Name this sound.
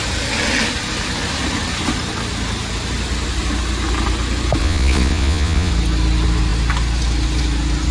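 car engine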